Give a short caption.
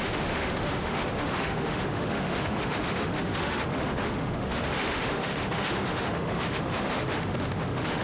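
Small motorcycle engine running while riding, under heavy wind buffeting on the microphone.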